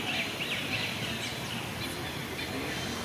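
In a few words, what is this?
animal calls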